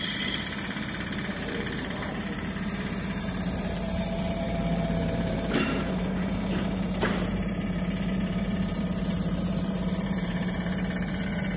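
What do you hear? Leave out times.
Automatic furniture sewing machine running with a steady mechanical hum.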